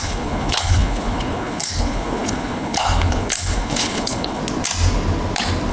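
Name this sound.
slime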